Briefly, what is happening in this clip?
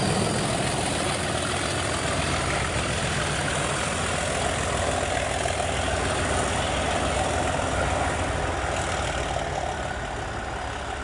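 Class 37 diesel locomotive's English Electric V12 engine working hard as it hauls a test train past.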